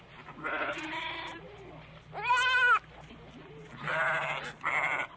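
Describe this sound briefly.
Goats bleating, about six separate calls, some rising and falling in pitch.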